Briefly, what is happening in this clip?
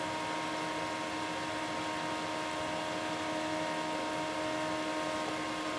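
Induction heater running steadily as it heats water in a steel can: a constant hum made of several steady tones over an even hiss.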